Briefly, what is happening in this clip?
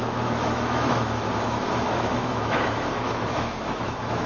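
Motorcycle engine running slowly at low revs, a steady low hum, as the bike rolls onto a ferry's car deck.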